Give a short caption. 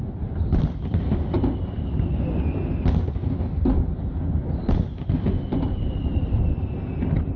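Aerial fireworks display.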